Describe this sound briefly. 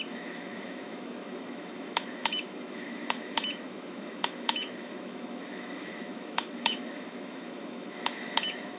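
Keypad button of a KXL E40 laser rangefinder pressed again and again.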